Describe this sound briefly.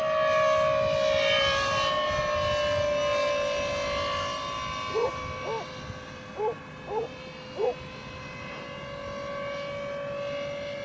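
Twin 70 mm electric ducted fans of an RC F/A-18 jet whining steadily in flight, the pitch sliding as it passes, with an odd siren-like note that the pilot cannot place after fitting an upgraded 2500kv motor.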